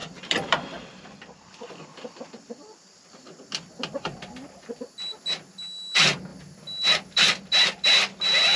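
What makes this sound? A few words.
cordless drill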